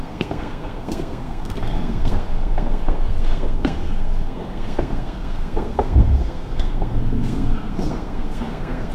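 Footsteps and scattered knocks on a wooden stage floor during a scene change, with faint voices and a low rumble that comes in about one and a half seconds in.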